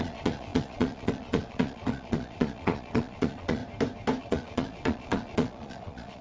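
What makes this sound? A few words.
power hammer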